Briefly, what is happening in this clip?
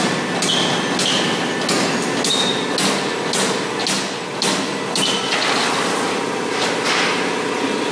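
Wiedemann Motorum 2044 CNC turret punch press punching holes in sheet metal.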